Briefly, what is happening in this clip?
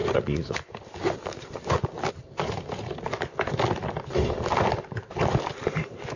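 Plastic dog-treat bag being handled and opened, crinkling and crackling in many short, irregular rustles.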